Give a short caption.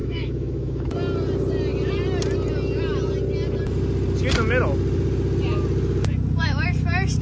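1971 Volkswagen Beetle's air-cooled flat-four engine running as the car is driven, its pitch stepping up and down with the throttle.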